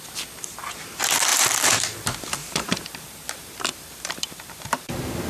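Paper instruction booklets being handled: a loud rustle of sliding paper about a second in, then scattered light clicks and taps.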